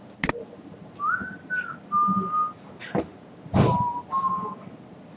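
A person whistling a few short, steady notes, each lower than the one before. There is a sharp click about half a second in.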